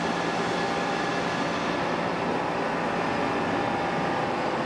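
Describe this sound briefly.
UNION BFP 130 CNC floor-type horizontal boring machine running, a steady machine drone with several constant whining tones.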